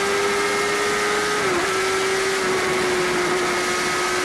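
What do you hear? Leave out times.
Kawasaki Ninja ZX-10R's inline-four engine running at high revs at speed, a steady high-pitched drone over heavy wind rush.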